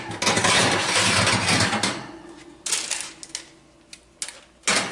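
Wire oven rack scraping and rattling on its metal runners as it is pulled out, then several separate sharp metal clinks as the baking tray goes onto the rack.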